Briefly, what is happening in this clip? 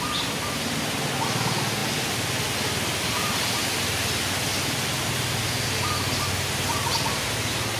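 Outdoor forest ambience with birds calling.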